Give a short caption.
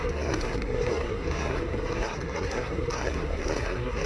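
Quicksilver MX ultralight's two-stroke engine and pusher propeller running steadily at cruise power in flight, a constant drone with a regular pulsing beat.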